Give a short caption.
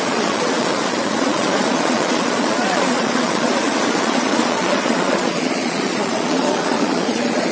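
Mountain stream running fast over boulders in small white-water cascades: a steady, even rush of water.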